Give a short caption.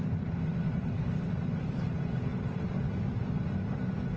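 Cabin noise of a Boeing 737-800 heard from a window seat over the wing.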